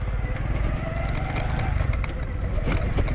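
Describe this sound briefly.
An engine running steadily, its pitch drifting up and down a little, with scattered light clatter.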